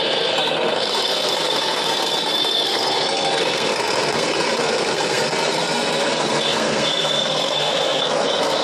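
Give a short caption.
Many small motorcycle engines running and revving together in a continuous, dense din, with a steady high-pitched tone held over it.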